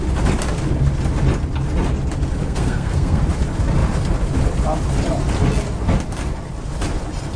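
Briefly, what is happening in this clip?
Vintage tram running along its track: a steady low rumble with irregular knocks and rattles from the wheels and wooden body.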